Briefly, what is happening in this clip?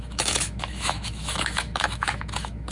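Paper being handled and crinkled by hand.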